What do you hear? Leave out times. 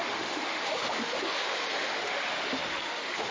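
Shallow seawater lapping and trickling steadily around rocks, with a few small splashes here and there.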